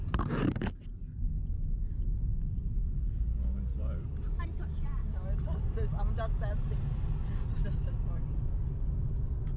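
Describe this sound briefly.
Steady low road and engine rumble of a moving car heard from inside the cabin.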